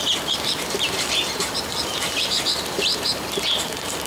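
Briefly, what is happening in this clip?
Goldfinches twittering in rapid, high, chattering chirps that come in clusters, with sharp splashes and wing flutters as they bathe in a fountain birdbath. Water trickles steadily underneath.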